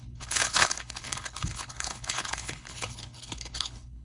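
Foil booster-pack wrapper crinkling in the hands as the cards are slid out of it, then dying down near the end.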